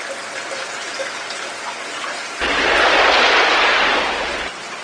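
Water from an airline-tubing siphon trickling into a plastic bucket. About two and a half seconds in, a louder rush of water noise starts abruptly and stops about two seconds later.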